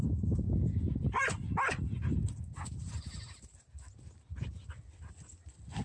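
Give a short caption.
A dog barking in play.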